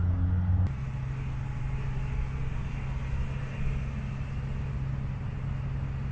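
Steady drone of a minibus engine and road noise heard from inside the passenger cabin while driving. The hum shifts slightly about a second in.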